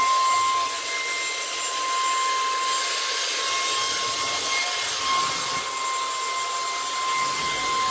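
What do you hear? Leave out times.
Lupe Pure cordless stick vacuum running on a hard floor: a steady high motor whine over a constant rushing hiss of air.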